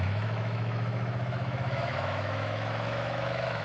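Monster truck engine running at low speed as the passenger-ride truck rolls slowly past, a steady low engine note that shifts slightly in pitch near the end.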